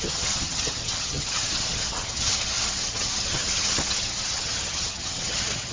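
Tall grass swishing and rustling against legs and clothing as people walk through it, in uneven surges of hiss, over a faint low hum.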